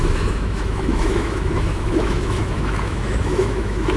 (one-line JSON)
{"title": "Embarkation, Furore guard engine and sound of waves Saint-Nazaire, France - Pier Saint-Nazaire", "date": "2021-02-20 18:20:00", "latitude": "47.27", "longitude": "-2.20", "altitude": "6", "timezone": "Europe/Paris"}